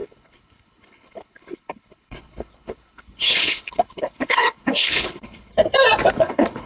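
Chickens calling loudly in short bursts, about four times in the second half, after a few faint clicks.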